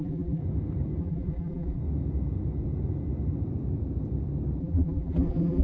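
Steady low rumble of a jet airliner's cabin in flight: engine and airflow noise heard from inside by the window. About five seconds in it cuts abruptly to a slightly louder stretch of the same rumble.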